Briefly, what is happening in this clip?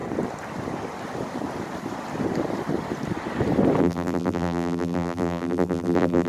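Wind buffeting a microphone.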